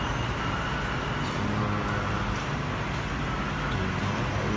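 Steady low rumble of road traffic, a continuous din with a faint hum in it.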